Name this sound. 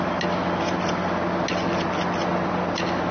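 drum taps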